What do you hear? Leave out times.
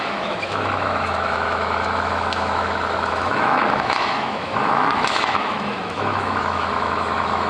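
Brabus 700 E63's twin-turbo V8 being revved several times through its exhaust, each rev rising and falling back to a steady idle in between.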